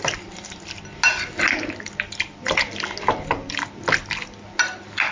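Spoon stirring raw chicken pieces in an oily spice marinade in a glass bowl: irregular wet clicks and scrapes against the glass.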